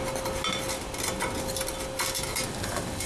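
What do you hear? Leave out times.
Light metallic clicks and scraping of a spanner and the threaded bottom bracket cup as it is unscrewed from a steel bicycle frame's bottom bracket shell, with rustling of a shop rag. A faint steady hum runs underneath.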